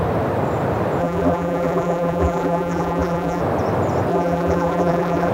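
Steady rush of wind through a stand of stone pines. Over it a small bird calls faintly in thin, high notes: a few drawn-out notes, then from about halfway a quick run of about ten short notes, each dipping in pitch.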